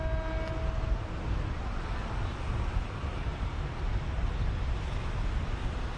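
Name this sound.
train horn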